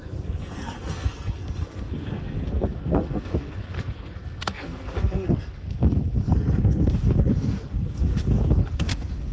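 Small rescue boat moving across floodwater, with wind buffeting the microphone in an uneven, gusting rumble that swells loudest in the middle.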